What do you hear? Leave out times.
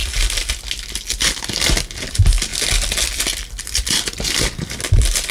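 Foil wrappers of Prizm basketball card packs crinkling and tearing as they are ripped open and handled, with constant crackling and frequent low bumps.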